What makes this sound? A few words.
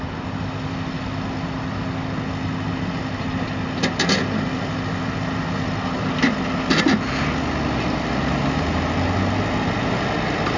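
tractor mower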